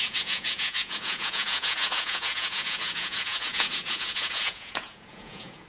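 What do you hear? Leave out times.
Sandpaper rubbed by hand back and forth along a wooden tool handle, sanding the wood filler flush.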